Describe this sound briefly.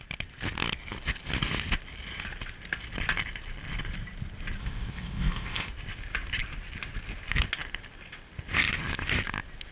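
Scraping and rustling handling noise from a worn camera as its wearer moves, with scattered sharp clicks and knocks.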